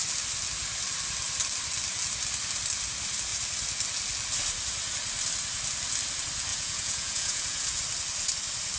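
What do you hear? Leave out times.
Small engine of a power sprayer running steadily, with the hiss of the water jet from the spray gun as it douses smouldering bamboo.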